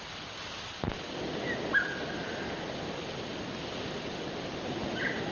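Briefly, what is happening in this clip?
Water splashing and dribbling in a shallow swamp.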